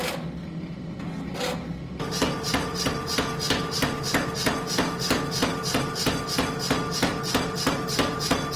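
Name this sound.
power hammer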